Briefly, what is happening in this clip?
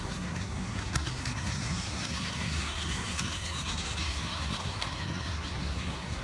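Steady street traffic rumble with a battery-powered Plarail toy train running on plastic track, a faint motor whir and a few light clicks.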